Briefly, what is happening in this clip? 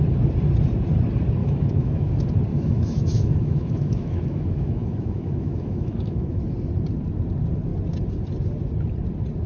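Steady low road and engine rumble inside a car's cabin while driving.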